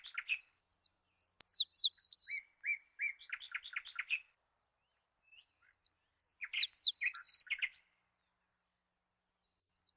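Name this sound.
songbird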